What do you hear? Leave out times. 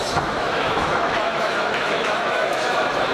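Crowd voices and shouting echoing in a sports hall around a boxing ring.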